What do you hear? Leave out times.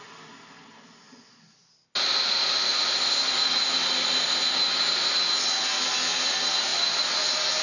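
Table saw running at speed with a steady high whine as a walnut board is ripped into thin strips.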